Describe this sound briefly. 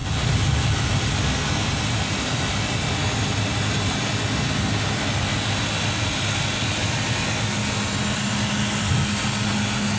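Steady low engine and road noise heard inside a car's cabin as it creeps along slowly.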